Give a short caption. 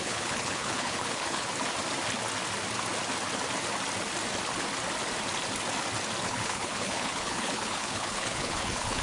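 A rushing stream flowing over rocks, a steady, even hiss of water.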